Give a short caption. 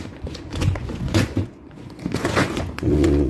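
Paper parcel wrapping crumpled and torn open by hand: irregular crinkling and rustling with sharper tearing strokes as the wrapper is pulled off a cardboard box.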